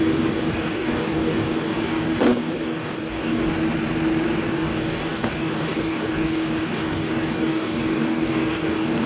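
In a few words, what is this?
machine hum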